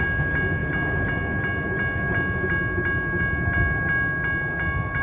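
Railroad grade-crossing warning bell ringing at about three strokes a second while the gate arms lift after the train has cleared, stopping near the end.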